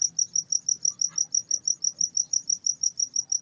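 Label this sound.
insect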